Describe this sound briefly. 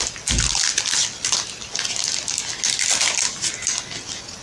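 Foil wrapper of a Pokémon booster pack being torn open and crinkled by hand.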